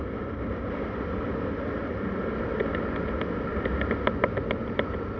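Motor scooter being ridden at speed: steady wind rush and engine and tyre noise, with a run of short sharp clicks in the second half.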